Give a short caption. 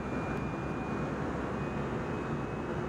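Cabin noise of an Airbus A320 in cruise: a steady rush of air and engine noise, with a low steady hum and a faint high whine.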